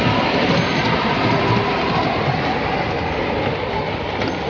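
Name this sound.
miniature train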